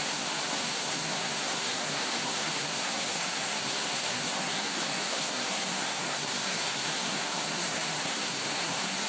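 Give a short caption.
Water pouring through opened dam floodgates and spilling over the spillway, a steady, unbroken rush.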